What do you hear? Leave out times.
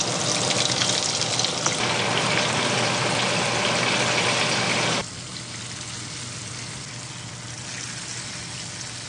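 Flour-coated chicken pieces deep-frying in hot oil in a cast-iron pan: a dense, crackling sizzle.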